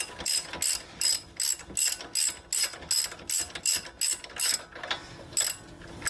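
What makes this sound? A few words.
ratchet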